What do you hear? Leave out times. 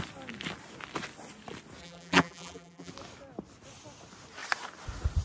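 Footsteps on a paved path: a few irregular steps.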